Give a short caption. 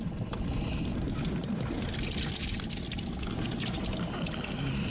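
Small skiff's outboard motor running steadily at trolling speed.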